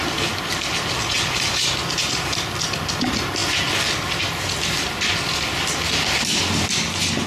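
Welsh Terrier puppies' claws clicking and scrabbling irregularly on a laminate floor as they tussle and walk about, over a low steady hum.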